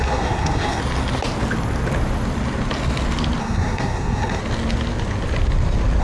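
Bicycle tyres rolling over a gravel trail, a steady noise with two sharp clicks, one about one and a half seconds in and one about four seconds in. The low rumble grows louder near the end.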